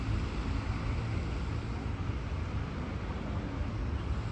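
Steady low rumbling background noise with a faint hiss above it, no distinct events.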